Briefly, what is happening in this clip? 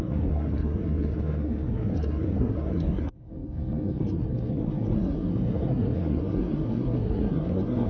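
Steady cabin noise inside an Airbus A319 airliner: a loud, deep rumble with airflow hiss.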